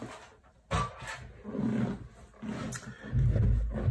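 Handling noises as a Big Shot die-cutting machine is lifted off the work table and set aside: a sharp click about a second in, then low rumbling thuds near the end.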